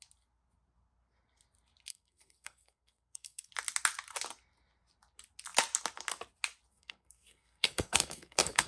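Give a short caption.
Clear protective plastic film being peeled off the back of a smartphone, crackling and crinkling in three bouts, after a couple of faint clicks.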